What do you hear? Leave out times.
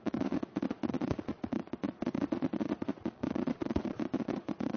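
Aerial fireworks display.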